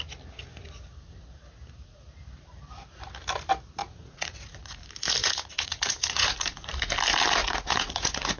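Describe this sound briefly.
A foil trading-card booster pack wrapper being torn open and crinkled by hand.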